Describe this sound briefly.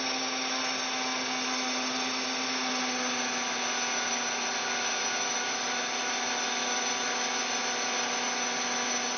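Spindle of a homemade Phlatprinter CNC mill running steadily while milling a fibreglass sheet, a steady high whine with cutting hiss.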